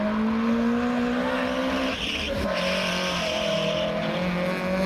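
Hatchback car's engine held at high revs while its tyres spin and squeal, the engine note dropping in steps as the car pulls away.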